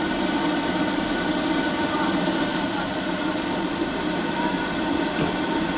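Steam hissing steadily from a standing LMS Ivatt Class 2MT 2-6-0 steam locomotive, a constant even rush with a few faint whining tones in it.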